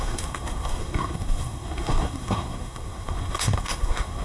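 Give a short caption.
Hurried footsteps crunching along a dirt forest trail strewn with dry leaves, with irregular crunches and clicks.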